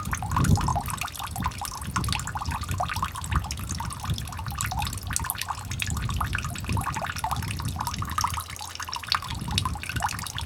Sasino, near Chelst brook - water tank trickle
water running down from a steel barrel into a water tank.